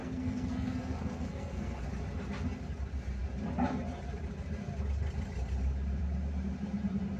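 Heavy engine running steadily at low speed, with a few light knocks, the clearest about halfway through.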